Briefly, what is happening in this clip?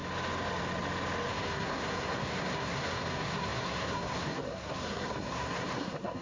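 Diesel engines of sugarcane harvesting machinery running steadily close by, a dense, continuous machine noise.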